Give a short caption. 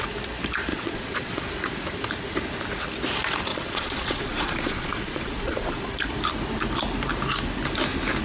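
A person eating: biting into and chewing a sesame-seed hamburger.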